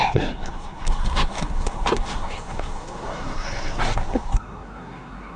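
A small fluffy dog jumping about and being petted on stone paving: clicks of claws and feet, rustling and handling, with a couple of short vocal sounds. About four and a half seconds in it cuts off suddenly to a quiet room with faint steady tones.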